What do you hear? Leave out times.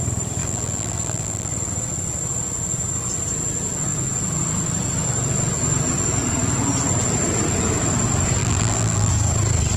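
Steady low rumble that rises and falls a little in strength.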